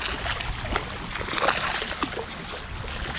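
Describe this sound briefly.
Small waves lapping and splashing on a sandy lake shore, with wind rumbling on the microphone.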